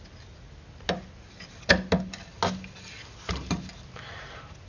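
Hard plastic spacer and steel strut mount plates knocking and clicking together as they are handled and fitted over the mount studs. About half a dozen sharp knocks, with a short rub near the end.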